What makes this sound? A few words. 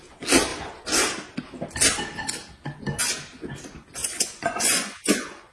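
slurping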